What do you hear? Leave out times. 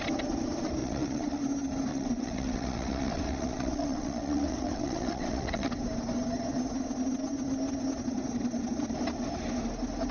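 Wind rushing over a bike-mounted action camera's microphone while cycling, a loud steady rumble with a low hum that wavers slowly up and down in pitch.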